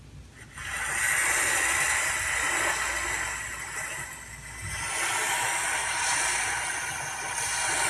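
A recorded sound of rushing water played from a laptop, set off by touching the painted boat on a Makey Makey artwork. It starts about a second in and swells twice, dipping about halfway through.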